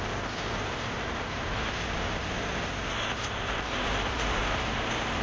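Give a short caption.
Car driving at a steady speed along an asphalt road: an even rumble of tyres and engine, with no sudden events.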